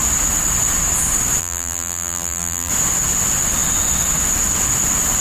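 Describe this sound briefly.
Steady background noise.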